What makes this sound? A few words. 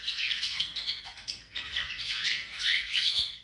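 pet bird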